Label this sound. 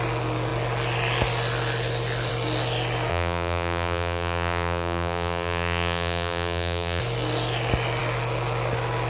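electric toothbrush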